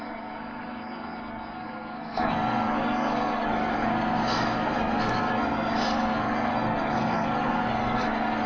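Steady background hiss with a low electrical hum, stepping up in level about two seconds in and then holding steady, with a faint tick or two.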